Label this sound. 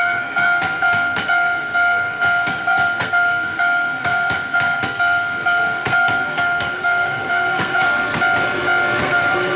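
level crossing bell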